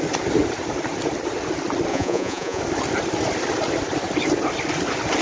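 Waves washing in over shallow surf at the shoreline: a steady rushing of water and foam.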